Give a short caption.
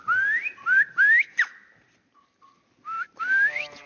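A person whistling to call sheep.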